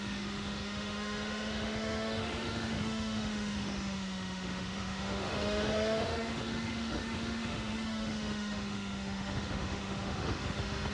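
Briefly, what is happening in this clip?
BMW S1000RR inline-four engine running at a steady, near-constant pitch, as at a held cruising speed, with the pitch drifting gently up and down. Fainter rising tones come and go several times over a constant rushing noise.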